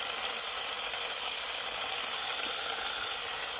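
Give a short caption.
Handheld broadcast spreader running, its spinner flinging granular autumn lawn fertiliser.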